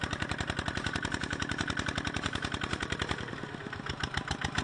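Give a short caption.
Two-wheel walking tractor's single-cylinder diesel engine running hard while its wheels churn through deep mud, a rapid, even chugging beat.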